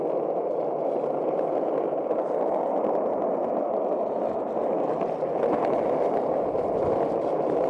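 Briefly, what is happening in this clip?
Skateboard wheels rolling over rough asphalt: a loud, steady rumble with scattered small ticks and clacks from pebbles and pavement cracks.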